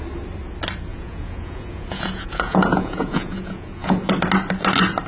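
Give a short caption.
Thin plastic drink bottle being handled, with a brass tube knocking and sliding inside it.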